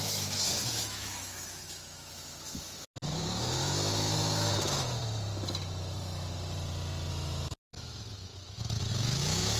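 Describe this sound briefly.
ATV engines revving up and down, the pitch rising and falling again and again, in several short segments with abrupt cuts between them.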